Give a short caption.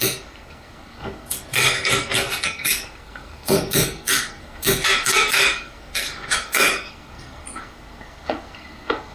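Knife and fork clinking and scraping against a dinner plate while cutting food, in irregular clusters of sharp clicks.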